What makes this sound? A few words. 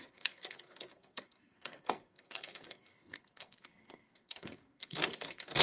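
scratching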